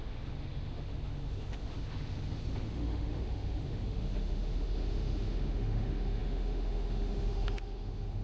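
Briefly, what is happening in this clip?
Steady low rumble of an engine running.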